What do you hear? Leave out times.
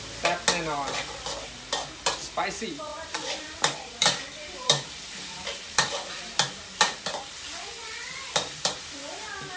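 Metal spatula scraping and clanking against a steel wok while chicken and chillies stir-fry and sizzle.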